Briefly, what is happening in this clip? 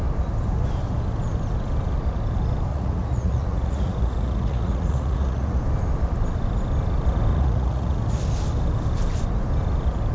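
Steady low outdoor ambient rumble and hiss, with a few faint clicks.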